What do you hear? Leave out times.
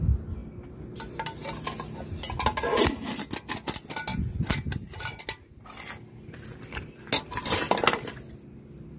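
Swedish military mess kit being handled: the metal pot, lid and wire bail handle clink and rattle in irregular bursts, with a few sharp knocks of metal on metal.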